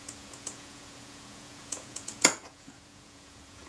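Small metallic clicks of steel tweezers working a spring into a camera's leaf-shutter mechanism, with one sharp, ringing snap about two and a half seconds in. A faint steady hum runs underneath.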